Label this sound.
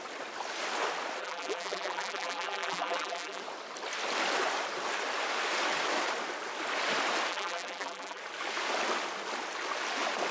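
ocean waves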